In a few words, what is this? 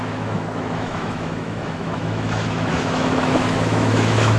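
motor yacht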